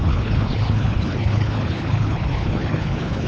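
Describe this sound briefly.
Steady low outdoor rumble and hum.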